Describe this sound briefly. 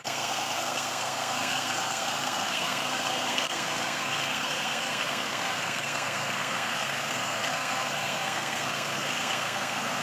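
Walk-behind rice reaper's small air-cooled engine running steadily under load as it cuts standing rice.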